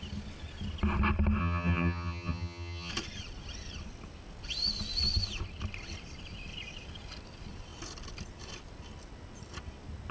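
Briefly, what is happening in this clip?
Electric motors and geartrains of RC scale crawler trucks whining as they climb a dirt bank, the pitch rising and falling with the throttle, with scattered clicks and scrapes of the trucks on soil.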